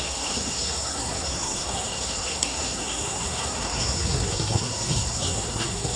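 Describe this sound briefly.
Outdoor ambience of insects.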